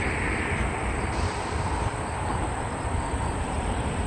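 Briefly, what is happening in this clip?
Steady outdoor noise with wind on the microphone and the faint, slowly building rumble of a distant approaching Seoul Metro Line 4 electric commuter train.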